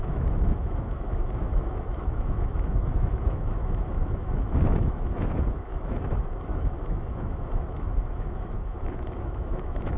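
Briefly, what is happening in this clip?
Wind rumbling and buffeting on the microphone of a bike-mounted camera while riding at speed, a steady low noise that swells a few times.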